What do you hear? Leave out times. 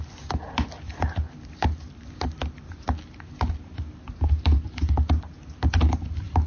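Akita dog gnawing on a deer bone.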